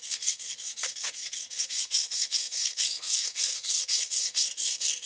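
Knife blade of CPM-M4 steel stroked rapidly back and forth on a wet 45 micron diamond sharpening plate, about five strokes a second, each a high scratchy hiss. The diamond is grinding the steel into swarf, refining a 7-degree bevel.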